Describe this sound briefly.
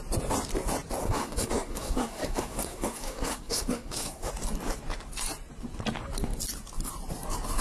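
Close-miked chewing and crunching of large, crumbly sesame-topped cookies: many irregular small crunches through the whole stretch. Now and then there are sips through a drinking straw from a drink carton.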